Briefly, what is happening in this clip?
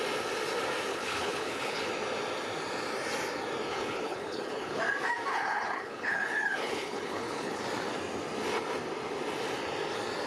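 Handheld butane torch on a gas cartridge burning with a steady rushing hiss as it heats a steel knife blade.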